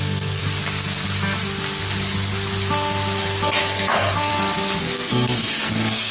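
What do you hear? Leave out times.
Chowmein noodles with cabbage and carrot sizzling in a metal wok as they are stirred and tossed with a steel spatula.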